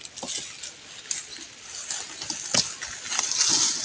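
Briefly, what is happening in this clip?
Komodo dragon tearing at and feeding on a small animal's carcass on dry leaf litter.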